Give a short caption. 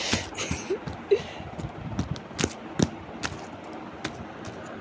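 Paper picture being crumpled and crushed by hand, with crinkling and rustling and scattered sharp clicks from handling.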